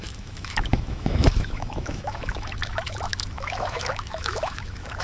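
Shallow seawater sloshing and splashing softly in small, irregular bursts around a person's legs as they wade slowly across the flat.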